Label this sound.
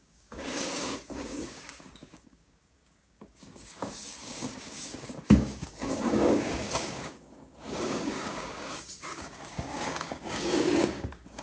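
cardboard box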